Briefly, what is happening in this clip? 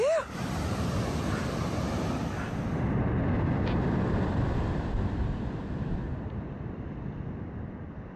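Surf breaking and washing up the beach, with wind on the microphone.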